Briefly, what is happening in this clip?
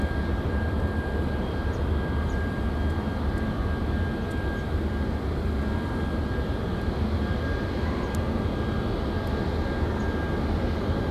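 Boeing 777-300ER's GE90 turbofans running at low taxi thrust: a steady rumble with a thin, steady high whine over it.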